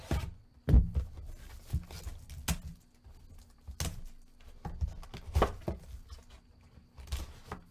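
A cardboard trading-card hobby box being handled and opened by hand, giving a string of dull knocks and thuds with quieter handling noise between them.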